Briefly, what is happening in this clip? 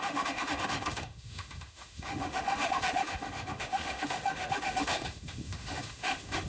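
Hacksaw cutting through the thin wall of a rusty steel drum in quick back-and-forth strokes, in runs broken by short pauses, with the drum giving a steady metallic ringing tone under the rasp.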